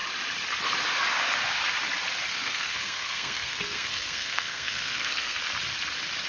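Carp pieces and heads frying in hot oil in a large aluminium kadai, a steady sizzle; the heads are fried through.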